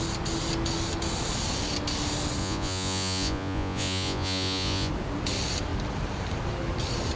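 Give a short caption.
Aerosol rattle can of wrinkle paint spraying in long hissing passes, broken by many brief pauses between strokes, as a heavy coat is laid on.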